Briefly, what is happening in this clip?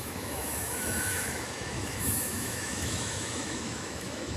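Ocean surf breaking and washing on the beach, heard as a steady low noise, with wind rumbling on the microphone.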